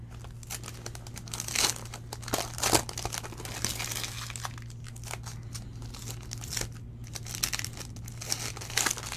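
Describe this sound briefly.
Foil trading-card pack wrappers being torn open and crinkled by hand, in irregular bursts of crackling.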